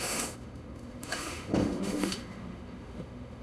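Tableware being handled at the table: a few short scraping noises and one sharp knock of a dish or utensil about one and a half seconds in.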